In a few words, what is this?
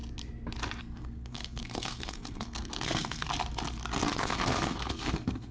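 card pack wrapper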